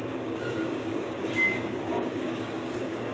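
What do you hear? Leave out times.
Passenger train rolling along the track, heard from aboard a coach: a steady rumble of wheels on rail, with brief high squeaks here and there.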